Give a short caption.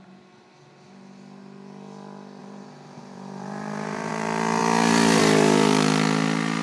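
Kawasaki Ninja 650R's parallel-twin engine coming on under power.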